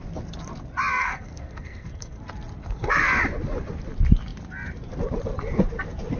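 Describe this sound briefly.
A flock of house crows cawing.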